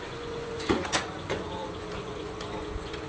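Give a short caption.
Antique sawmill: a steady hum from the running mill, with metal clanks and knocks as the log carriage's setworks and dogs are worked.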